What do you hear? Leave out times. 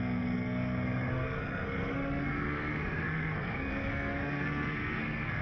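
Onboard sound of a Lola T298 racing sports car's BMW M12/7 two-litre four-cylinder racing engine at full throttle, its pitch climbing and breaking repeatedly as the driver shifts through the gears and lifts for corners.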